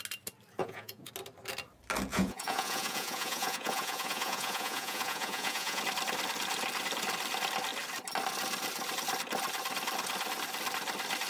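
Vintage brass Turkish mokka hand grinder being cranked, its conical burrs crushing coffee beans in a steady grinding noise from about two and a half seconds in. The burrs are set to the finest setting, just touching, so the grind is slow and comes out powder-fine. Before that there are a few light clicks and taps as the grinder is handled.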